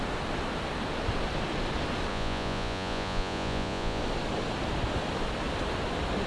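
Ocean surf on a beach, a steady rushing wash of breaking waves with no distinct crashes standing out.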